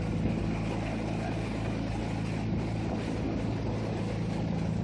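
Outboard motor of a coaching launch running at a steady speed: a constant low hum with a hiss over it.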